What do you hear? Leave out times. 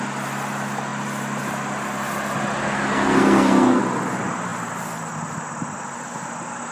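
Steady high-pitched insect chorus in a grassy field.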